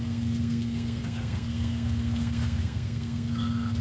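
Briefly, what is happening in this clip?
A small motor running with a steady low hum and a constant droning tone, unchanging throughout.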